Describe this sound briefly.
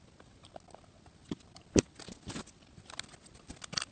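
Handling noises: scattered clicks and rustles as ceiling fan parts are fitted back together.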